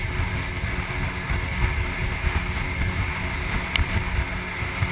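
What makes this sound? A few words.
boat motor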